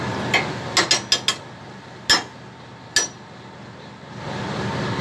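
Sharp metallic clicks and knocks on a boat deck: a quick run of five, then two single ones about a second apart. A steady low machinery hum runs underneath and drops quieter partway through.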